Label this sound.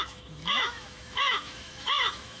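crow caw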